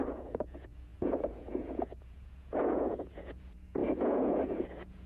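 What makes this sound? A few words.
radio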